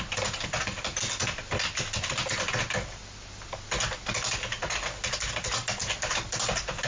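Typing on a computer keyboard in two quick runs of key clicks, about three seconds each with a short pause between: a username and then a password being entered at a git push login prompt.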